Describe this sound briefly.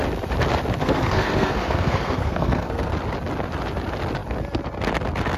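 Loud, steady wind buffeting on a phone microphone from riding on a moving motor scooter, with the rumble of the ride underneath.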